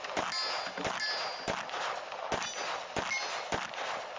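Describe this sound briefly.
Competition gunfire with steel targets clanging and ringing as they are hit.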